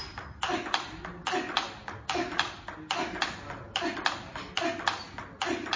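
Table tennis rally: the ball clicking in a steady, fast rhythm, about three times a second, alternately off the rubber bats and the table top.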